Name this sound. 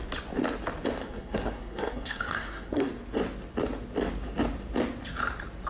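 candy chewing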